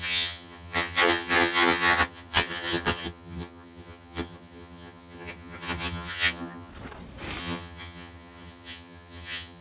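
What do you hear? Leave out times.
Handling noises from folding down a lawn mower's handle and laying out a tape measure: scattered clicks, knocks and rattles.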